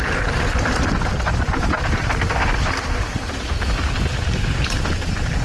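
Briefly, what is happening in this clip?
Wind rushing over a mountain bike's action-camera microphone during a fast downhill run, with the tyres rolling over loose dirt and stones and the bike rattling in scattered sharp clicks.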